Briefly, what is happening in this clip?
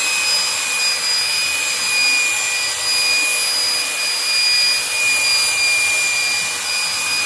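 Electric belt sander running steadily with a constant high whine, sanding the top face of a round slice of log.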